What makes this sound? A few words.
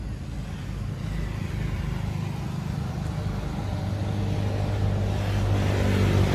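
vehicle engine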